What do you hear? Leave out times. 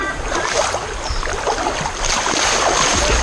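River water sloshing and lapping around someone wading with the camera.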